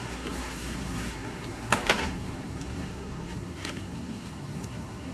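Two quick sharp clicks about one and a half seconds in, over a steady low background hum, with a few faint ticks later.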